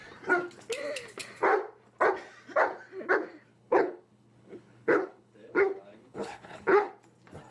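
Dog barking over and over at a baritone saxophone's bell: a dozen or so short barks, roughly one every half-second to second, with a couple of brief pauses.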